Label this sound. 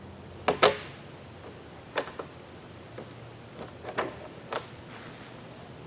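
screw gun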